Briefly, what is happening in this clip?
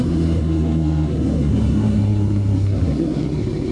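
Ducati Monster M600's air-cooled L-twin engine accelerating hard.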